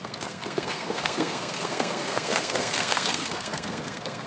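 Water splashing and sloshing as dogs run through a large, shallow rain puddle, growing louder about a second in and easing off near the end.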